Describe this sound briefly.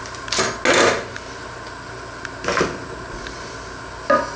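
A knife sawing through a crusty bread roll on a wooden cutting board: runs of quick rasping strokes.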